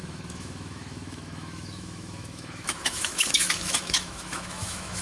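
A steady low engine-like hum runs throughout. From about two and a half seconds in comes a cluster of sharp clicks and crackles, as of a monkey brushing against the microphone.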